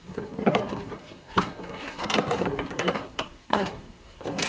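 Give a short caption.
Manual pallet jack, heavily loaded with a bulk bag of feed, being rolled over plywood sheets and metal plates laid across the lip of a trailer: a series of irregular thunks and knocks as the small wheels bump and the boards take the weight.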